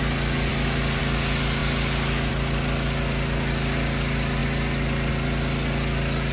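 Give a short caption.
Pressure washer running, its motor and pump humming steadily under the hiss of spray as a foam cannon coats the car in foam.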